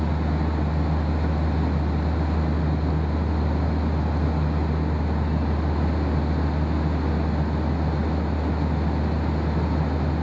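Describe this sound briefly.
Airliner cabin noise.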